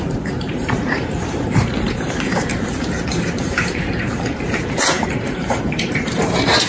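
French bulldog puppies moving about and playing with their toys: faint scattered taps and clicks over a steady low hiss, with one sharper click about four and a half seconds in.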